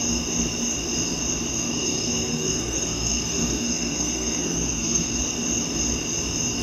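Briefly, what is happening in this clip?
A steady chorus of night insects trilling at several high pitches, each a fast, even pulsing, over a low steady background rumble.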